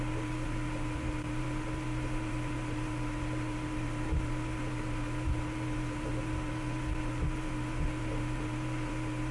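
Steady electrical hum with hiss, with a few soft low knocks scattered through it.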